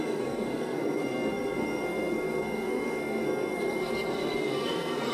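Handheld rotary tool running at speed with a steady whine. From about three and a half seconds in, its diamond ball bit grinds against a VW main bearing shell, adding a changing, ringing grinding tone that starts and stops. It is enlarging the bearing's oil hole for better oil flow.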